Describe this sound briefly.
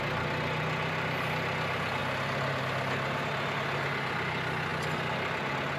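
John Deere farm tractor engine running steadily at a loud, even level, heard from the driver's seat.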